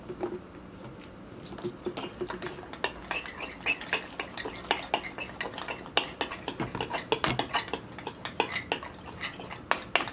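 Spoons clinking and scraping against a glass bowl and a ceramic bowl as slime is stirred while activator is mixed in. Quick irregular taps, sparse at first and busier from about two and a half seconds in.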